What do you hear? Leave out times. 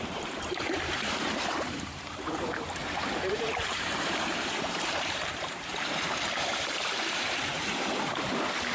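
Water splashing and lapping in the shallows as a hooked salmon thrashes at the surface, in uneven swells with a few sharp splashes, and wind rumbling on the microphone.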